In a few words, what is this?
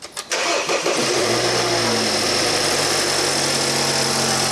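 car engine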